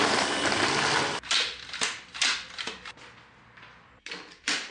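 A kitchen blender runs and is switched off about one and a half seconds in. A string of short knocks and clatters follows.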